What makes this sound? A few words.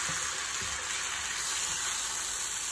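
frying food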